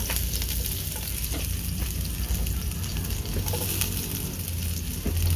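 Chopped garlic frying in hot oil in a frying pan as it is dropped in by hand: a steady sizzle with scattered crackles and one sharper pop about three and a half seconds in.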